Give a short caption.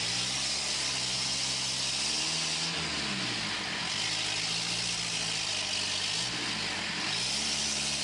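A heavily loaded truck's engine revving hard, its pitch rising and falling again and again as it struggles to get across a muddy, rutted stretch of dirt road.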